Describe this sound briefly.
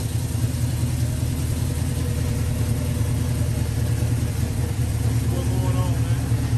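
V8 engine of an LS-swapped Chevrolet OBS pickup idling steadily.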